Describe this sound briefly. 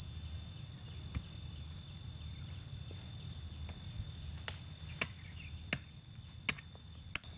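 Insects droning in a steady high-pitched chorus.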